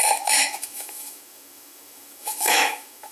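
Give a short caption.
An oracle card deck being shuffled and handled.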